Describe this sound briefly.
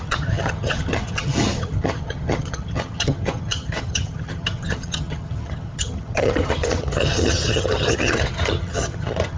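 Biting and chewing of cooked bamboo shoots.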